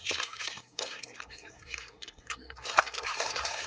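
Water splashing and sloshing as a hand scrubs a small toy car under the surface, in irregular bursts, the loudest a little under three seconds in.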